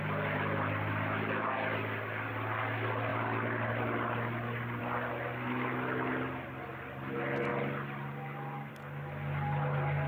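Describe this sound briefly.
Propeller aircraft engine running.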